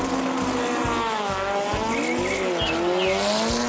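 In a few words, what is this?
race car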